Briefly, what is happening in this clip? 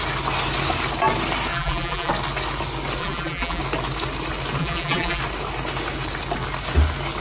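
Chicken tikka pieces in a thick tomato masala gravy sizzling as they fry in a metal pan.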